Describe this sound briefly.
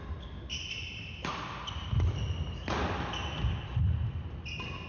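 Badminton rally: sharp racket strikes on the shuttlecock, ringing in a large hall, with frequent short high shoe squeaks on the court floor as the players move.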